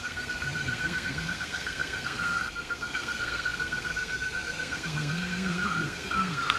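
An insect trilling in the forest: one steady, high, fast-pulsing note throughout. Two faint, wavering low hums are heard, a short one about half a second in and a longer one past the middle.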